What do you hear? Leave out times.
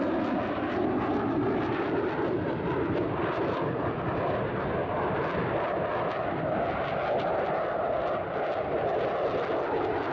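Saab JAS 39 Gripen single-engine jet fighter passing in a display flight, its engine making a loud, steady roar.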